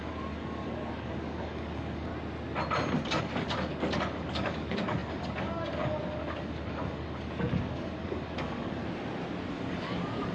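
A San Francisco cable car being turned on its turntable, with a run of sharp clattering knocks from its wheels and the turntable starting about three seconds in and another thump near the end, over a steady low hum.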